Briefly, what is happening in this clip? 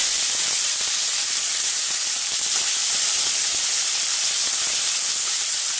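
Sliced onions hitting hot oil in a kadai and frying: a loud sizzle starts the moment they go in.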